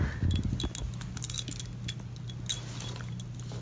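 Metal tags on a dog's collar jingling in short, irregular clinks as the dog moves its head over a toy, with one sharper clink a little past halfway, over a steady low hum.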